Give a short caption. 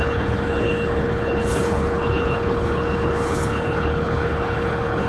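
Reversing alarm beeping steadily on an airport fire rescue truck as it backs into the station bay, over its diesel engine running. A few short hisses of air, typical of air brakes, come through.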